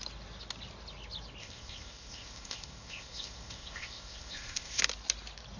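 Small birds chirping now and then, with one sharp snap about five seconds in as hoof nippers bite through a donkey's overgrown hoof wall.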